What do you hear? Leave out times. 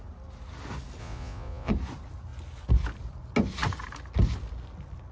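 Dry dead leaves and debris being raked out of a station wagon's cargo area with a hand tool.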